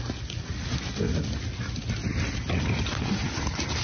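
A herding dog and sheep moving over grass: soft, scattered footfalls and faint short animal sounds, with one sharp click about three seconds in.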